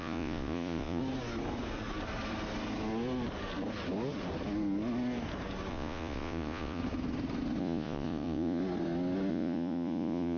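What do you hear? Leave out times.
Yamaha YZ125X 125 cc two-stroke single-cylinder dirt bike engine being ridden hard, its pitch rising again and again as it revs up through the gears and dropping back off the throttle.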